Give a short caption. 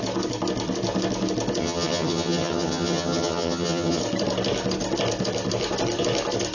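Small pump drawing gasoline out of a portable generator's fuel tank, running with a steady, rapid, even clatter.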